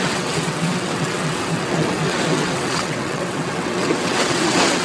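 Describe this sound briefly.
Steady wash of sea water and wind on the microphone aboard a boat at sea, with faint voices in the background.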